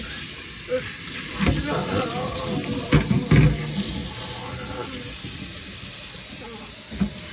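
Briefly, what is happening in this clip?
A few sharp knocks and clunks of things handled in a stainless steel kitchen sink.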